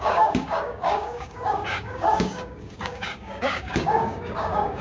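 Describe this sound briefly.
Rottweiler barking repeatedly, with panting between the barks.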